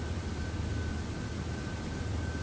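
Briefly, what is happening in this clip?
A steady low hum with hiss over it and a faint, constant high-pitched whine, unchanging throughout.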